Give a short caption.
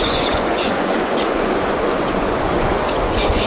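Fly reel clicking in three short spells of rapid ratcheting as line is reeled in on a hooked fish, over the steady rush of a shallow creek.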